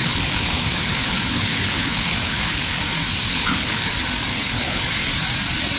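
Electric sheep-shearing handpiece running steadily as it cuts through a fleece: a continuous high hiss with a low rumble beneath, unbroken throughout.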